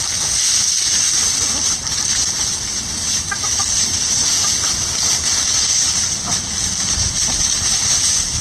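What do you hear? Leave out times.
Free-range hens clucking softly while they scratch and forage through dry pine straw and leaves, with scattered rustling. A steady high-pitched hiss runs underneath.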